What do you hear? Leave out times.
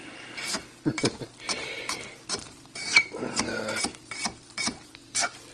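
A fork stirring thick banana bread batter in a bowl.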